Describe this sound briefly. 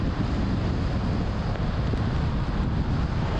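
Heavy wind buffeting on the microphone of a camera riding on a moving car, over steady road noise from the tyres on a wet road.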